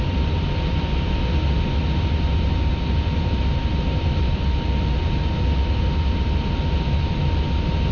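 Steady jet airliner flight-deck noise in flight: engine and airflow making a deep even rumble, with a thin steady tone running through it.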